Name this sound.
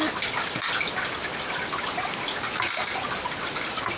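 pole pruner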